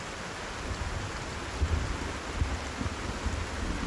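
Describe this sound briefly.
Heavy rain falling steadily.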